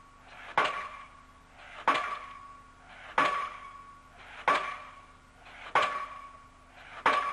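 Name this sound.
pile driver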